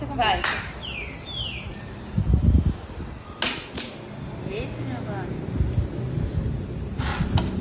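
A hard puff of breath blown at playing cards stacked on a bottle, heard as a short low rush about two and a half seconds in, with a few sharp clicks around it. Wind rumbles on the microphone throughout.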